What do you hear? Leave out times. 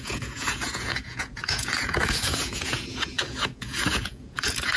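Paper rustling and crinkling in irregular bursts, with a few sharp clicks, as small pieces of paper are handled and trimmed to round their corners.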